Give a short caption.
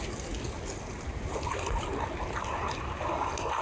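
Water sloshing and splashing as a Border Collie puppy paddles across a river.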